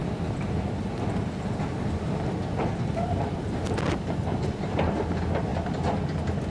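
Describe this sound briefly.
Steady low rumble of an MRT train in an underground station.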